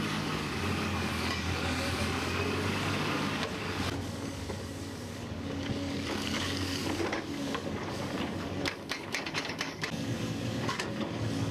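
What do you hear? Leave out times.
Tracked hydraulic excavator's diesel engine running under load as the bucket digs and scrapes through rocky soil.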